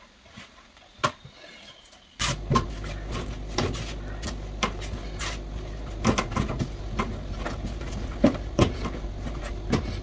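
Hands kneading pan dulce dough on a table: irregular soft knocks, taps and squishes as the dough is pressed and pushed. A steady low hum comes in about two and a half seconds in.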